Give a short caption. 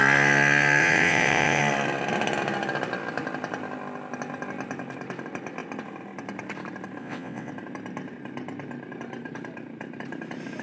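Mini pocket bike's small engine running as it is ridden, its pitch rising and falling with the throttle.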